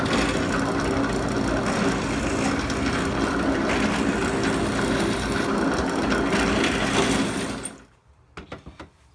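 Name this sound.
drill press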